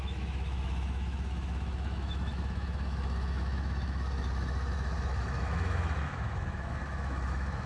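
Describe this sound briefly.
Diesel engine of earthmoving machinery running with a steady low drone.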